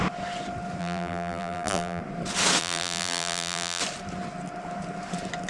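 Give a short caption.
Small wood-burning camp stove with twigs burning under a pressure cooker.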